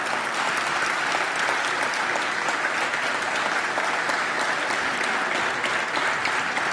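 Theatre audience applauding steadily, a dense crackle of many hands clapping.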